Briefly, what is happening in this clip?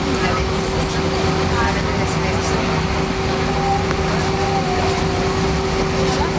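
Cabin noise of a jet airliner taxiing: a steady engine hum with one constant tone over a low rumble.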